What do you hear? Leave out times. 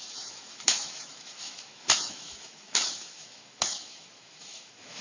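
Dry leaf litter on the ground being struck and swept aside.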